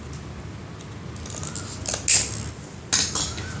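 Scissors snipping through thin cardboard: one sharp, loud snip a little after two seconds in, then two smaller, rougher cuts.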